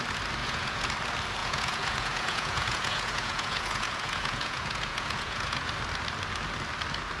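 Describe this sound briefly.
HO-scale model trains, a KiHa 40 railcar and a long rake of tank wagons, rolling over plastic-roadbed sectional track.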